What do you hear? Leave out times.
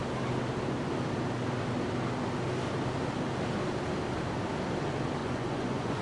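Rushing water from a motor yacht's wake and hull spray, with the low steady drone of its engines underneath.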